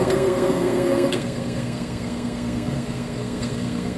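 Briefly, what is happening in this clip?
Clausing Kondia CNC knee mill's powered axis drives moving the table under a programmed bolt-hole cycle.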